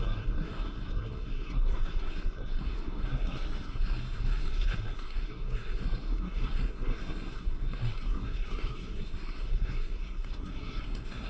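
Wind buffeting the microphone, with seawater sloshing around a surfboard floating on the swell.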